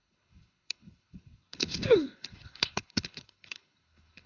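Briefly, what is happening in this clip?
Handling noises near the microphone: scattered clicks and knocks.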